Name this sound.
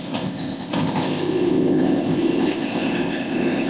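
claw machine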